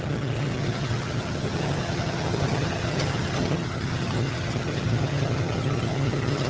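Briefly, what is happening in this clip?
New Holland tractor's diesel engine running steadily with a deep hum, heard from the driver's seat as the tractor drives across a tilled field.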